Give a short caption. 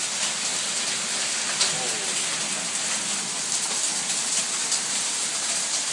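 Hail and rain pelting down in a steady dense hiss, with scattered sharp clicks of hailstones striking.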